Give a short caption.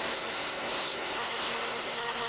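HO scale model trains running on sectional track: a steady whirr of the small motors and metal wheels on the rails.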